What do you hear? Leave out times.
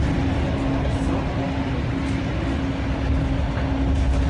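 Moving regional passenger train heard from inside the carriage: a steady low rumble of wheels on the rails, with an even hum under it and a few brief swells in the noise.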